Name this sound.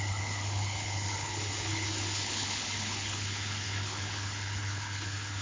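elevator pump motor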